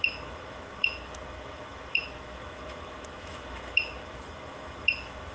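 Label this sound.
controller beep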